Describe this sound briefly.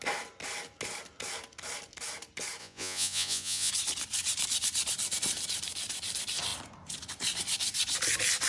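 Sandpaper rubbed by hand over a red-painted strut brace in quick back-and-forth strokes, scuffing the gloss off the finish ready for primer.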